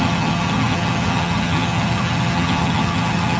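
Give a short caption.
International Harvester tractor's engine running steadily under load while pulling a field cultivator, heard from the operator's seat.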